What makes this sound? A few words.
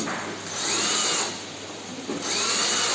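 cordless drill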